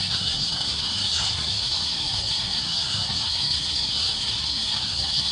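Steady high-pitched drone of cicadas chorusing, with a low rumble underneath.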